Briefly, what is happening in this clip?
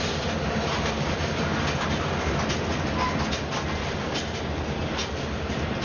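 Freight train cars, covered hoppers and boxcars, rolling past: a steady rumble of wheels on rail with repeated clicks as the wheels cross rail joints.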